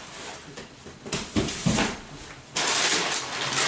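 Cardboard shipping box being handled: a few light knocks and taps, then from just before three seconds in a steady scraping and rustling of cardboard as the carton is pulled open and moved.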